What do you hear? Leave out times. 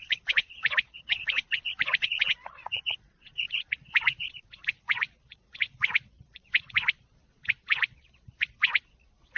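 Common quail calling.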